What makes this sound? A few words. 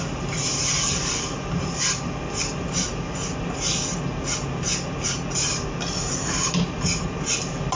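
whisk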